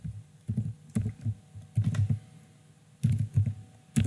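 Computer keyboard typing a terminal command, keystrokes coming in several short bursts with brief pauses between them.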